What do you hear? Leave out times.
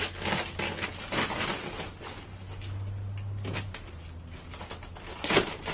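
Clear plastic stretch wrap crinkling and rustling in irregular bursts as it is pulled off a cardboard box and crumpled up, with a few sharper crackles.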